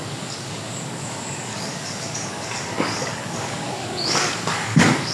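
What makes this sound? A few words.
bird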